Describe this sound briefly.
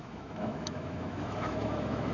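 Truck pulling away and accelerating, heard from inside the cab.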